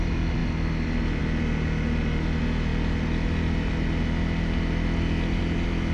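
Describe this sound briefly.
Honda CRF250L's single-cylinder four-stroke engine running steadily under the rider on the move.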